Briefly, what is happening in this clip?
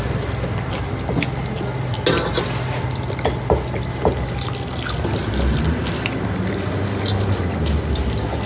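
Eating rice by hand: soft wet squishing as fingers mix and scoop rice with vegetables and curry on metal plates. A few sharp clicks stand out.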